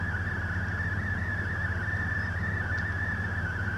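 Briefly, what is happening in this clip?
Room tone: a steady low electrical hum with a thin, constant high whine on top, and no other events.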